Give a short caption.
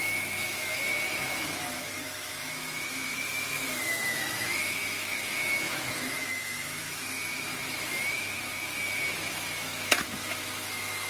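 Vax Floors and All upright vacuum cleaner running steadily as it is pushed over carpet picking up sawdust, its high motor whine wavering slightly.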